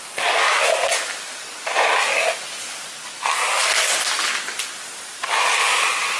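A plastic-bristled detangling brush drawn through long dry hair: four brushing strokes, each a rustle lasting about half a second to a second, two of them with a short click.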